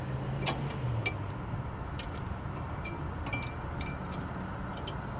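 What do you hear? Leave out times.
A wrench clicking and clinking as it turns a nut on a pusher bolt threaded against a stuck brake rotor, forcing the rotor off the hub.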